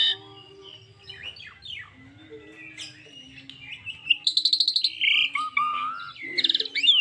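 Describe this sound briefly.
Asian pied myna (jalak suren) singing a long, varied run of rapid chirps, rattles and falling whistles, full of phrases mimicked from other birds.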